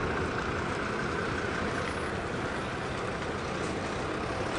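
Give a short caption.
Semi-trailer lorries and other heavy road vehicles driving past, diesel engines running amid traffic noise.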